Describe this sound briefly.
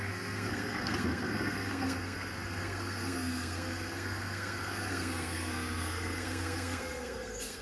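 Heavy diesel engines of dump trucks and a wheel loader working, revving up several times.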